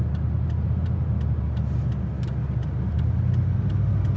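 Truck engine and road noise heard from inside the cab, the engine note rising about three seconds in as the truck picks up speed. A regular ticking, about three clicks a second, runs over it.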